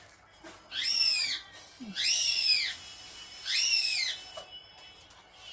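A cat meowing four times, high-pitched, each meow rising and then falling in pitch.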